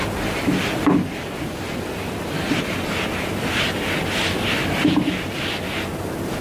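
A board being wiped clean: a run of rubbing strokes, about three a second, with a few short knocks.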